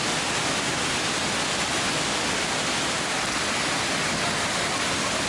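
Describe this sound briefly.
Steady, unbroken rush of water, even and loud.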